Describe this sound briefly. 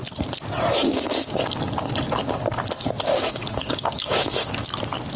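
Close-miked eating sounds: wet chewing and smacking of saucy spicy noodles, with slurps as a mouthful of noodles is drawn in, a dense run of irregular moist clicks.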